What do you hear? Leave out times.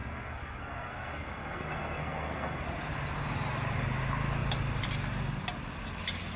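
Stir-frying in a wok: a metal spatula scrapes and clinks against the wok as shrimp and squid sizzle over a gas burner. The clinks come in quick runs.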